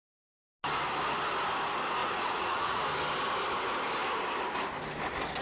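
Small casters of a wheeled office copier rolling over concrete: a steady rumbling rattle that starts about half a second in.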